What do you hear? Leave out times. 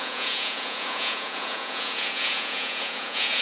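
Compressed air hissing from a paint spray gun (airbrush) as it sprays paint in a steady stream.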